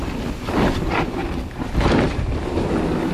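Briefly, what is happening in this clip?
Mountain bike riding fast down a dirt trail, recorded on a bike-mounted camera: wind buffets the microphone over the rumble and rattle of tyres and frame.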